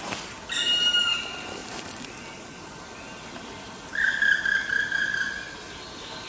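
Forest birds calling: two loud, drawn-out calls, a short one about half a second in and a longer one about four seconds in, over faint background birdsong.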